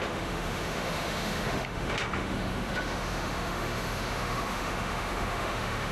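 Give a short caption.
Hitachi hydraulic excavator's diesel engine running steadily under load while it digs and swings, with scattered sharp clanks and scraping from the bucket in soil and rock.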